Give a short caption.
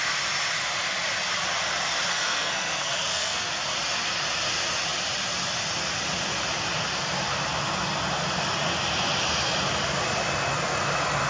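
Boeing 737-800's CFM56-7B turbofan engines running at taxi power: a steady, loud jet whine with high whistling tones.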